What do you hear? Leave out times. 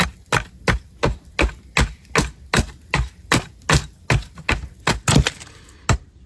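Wood being chopped.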